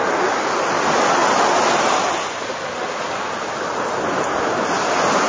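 Surf washing ashore: a steady wash that swells about half a second in, eases near the middle and builds again, with some wind on the microphone.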